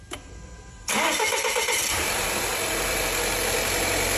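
A Volvo XC90 2.0T four-cylinder engine is cranked by the starter for about a second, catches and settles into a steady idle. This is the first start after a new timing belt has been fitted.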